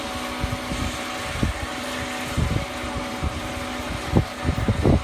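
Wind buffeting the microphone in irregular low thumps that grow stronger near the end, over a steady faint hum.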